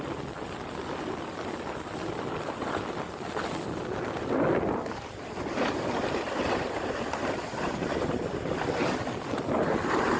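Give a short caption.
Skis and snowboard scraping and swishing over packed snow while sliding downhill.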